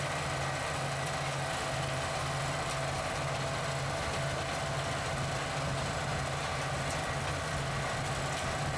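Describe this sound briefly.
John Deere 8245R tractor engine running steadily under load while towing a Grimme SE 150-60 twin-row potato harvester, with the harvester's driven webs and elevators running. It is a constant, even drone with a steady hum and no changes in pitch.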